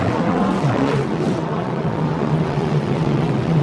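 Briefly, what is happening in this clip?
A field of sprint cars racing on a dirt oval, their V8 engines running hard without a break. Cars pass close by several times, each pass a brief loud surge over the steady noise of the pack.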